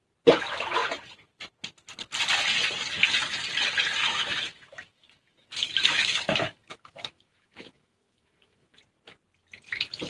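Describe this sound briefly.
Water poured from a plastic dipper over cut pumpkin pieces in a stainless steel bowl, rinsing them.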